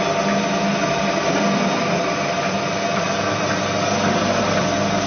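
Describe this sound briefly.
Fully automatic long cotton wick-making machine running steadily with its motor and cotton cutter switched on, a constant mechanical drone.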